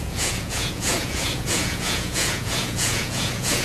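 Bellows breathing ('fanning the fire'): rapid, forceful breaths pumped in and out in an even rhythm of about four a second.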